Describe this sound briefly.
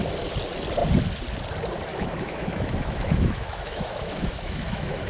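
Steady rush of water flowing through a concrete irrigation-canal gate, with wind buffeting the microphone in a low, wavering rumble.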